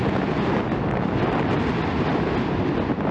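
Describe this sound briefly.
A steady rushing roar from Mount Yasur's crater vent spattering lava, mixed with wind buffeting the microphone.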